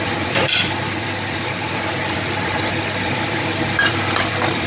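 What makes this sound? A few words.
frying food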